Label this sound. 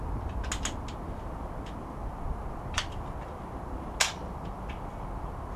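air rifle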